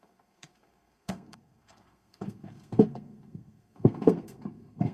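Hollow plastic knocks and clunks as a Kenmore 70 series washer's agitator is set back down onto its drive shaft and a metal socket extension is fitted into it. After about a second of near quiet come a few separate knocks, the sharpest near the end.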